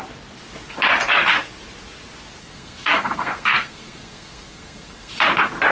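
Makeup brushes and products being handled and picked through: three short bursts of light clicking and knocking.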